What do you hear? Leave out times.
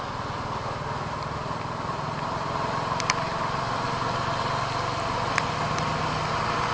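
Single-cylinder engine of a TVS Apache RTR 200 4V motorcycle running at low speed through floodwater, under a steady hiss of water and wind.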